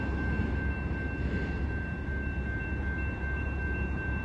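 Railroad crossing bell ringing steadily over the low rumble of a Union Pacific intermodal freight train moving away after clearing the crossing.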